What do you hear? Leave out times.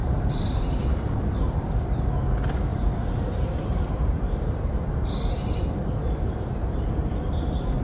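Park morning ambience.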